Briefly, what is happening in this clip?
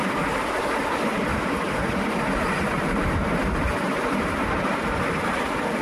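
Steady rushing background noise with an unsteady low rumble and no distinct events.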